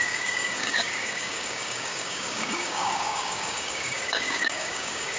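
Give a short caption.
Night insects chirping steadily: a fast, high, pulsing chorus with a lower trill that comes and goes.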